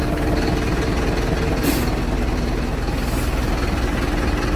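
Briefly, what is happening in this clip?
Volvo FH 460 tractor unit's 13-litre straight-six diesel idling steadily, with a couple of faint clicks.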